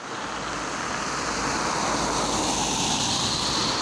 Sound effects > Vehicles
tampere car27
automobile, car, vechicle